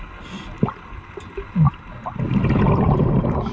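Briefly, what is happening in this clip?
Scuba diver breathing through a regulator underwater.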